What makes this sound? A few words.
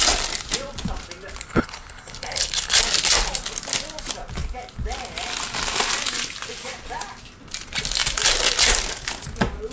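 card pack wrapper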